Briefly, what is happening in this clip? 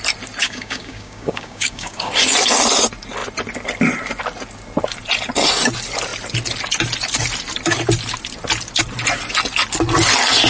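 Close-up eating sounds.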